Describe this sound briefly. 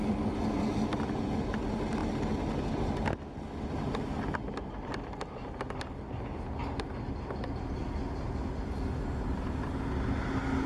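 Diesel-electric locomotives, an EMD FP7 and a GP38, running as they move a train of log cars.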